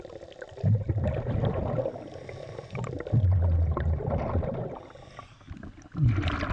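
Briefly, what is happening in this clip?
Scuba diver breathing through a regulator underwater: a soft hissing inhale.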